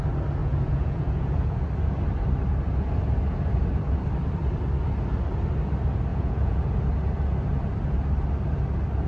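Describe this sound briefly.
Steady in-cabin drone of a 2004 Toyota Tacoma PreRunner's 2.7-litre four-cylinder engine cruising at about 60 mph, near 2,000 rpm, with road and tyre noise.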